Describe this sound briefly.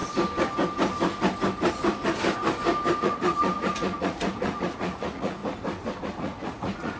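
Narrow-gauge steam locomotive working close by: a regular beat of exhaust chuffs that grows louder and quicker, with steam hissing from the cylinder drain cocks.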